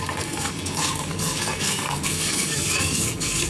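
Metal spoon stirring milk and cornflour in a stainless steel pan, with liquid swishing and irregular light clinks and scrapes of the spoon against the pan.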